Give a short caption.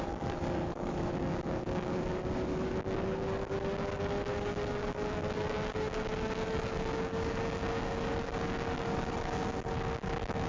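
Motorcycle engine droning at highway cruising speed under heavy wind rush on the microphone.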